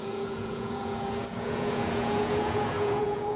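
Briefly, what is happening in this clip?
Heavy semi-trailer truck driving past at close range, its diesel engine running with a slightly rising note and its tyres rolling on the gravel shoulder.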